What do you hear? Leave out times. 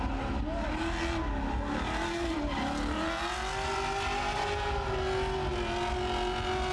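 Drift cars at full throttle, the engine pitch rising and falling continuously as they slide around the course, with tyres squealing and skidding.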